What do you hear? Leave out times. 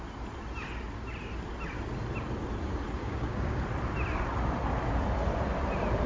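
Birds chirping over a steady high drone of insects.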